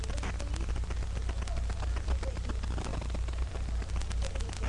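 A dog chewing and mouthing a plush toy, making irregular wet clicks and smacks, over a steady low hum.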